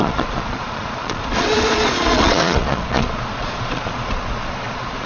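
Cordless electric screwdriver whirring for about a second and then briefly loudly as a screw seats, fastening a van door trim panel, with a few sharp clicks of the plastic panel being handled before and after.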